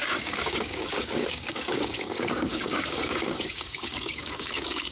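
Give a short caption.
Tap water pouring into a plastic bucket of water as a plastic toy helicopter is rinsed and moved under the stream, with irregular splashes.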